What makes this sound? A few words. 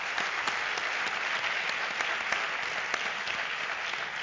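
applause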